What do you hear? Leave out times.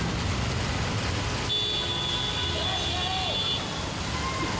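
Road traffic on a rain-wet street: engines running and tyres hissing on wet asphalt, with car horns sounding now and then.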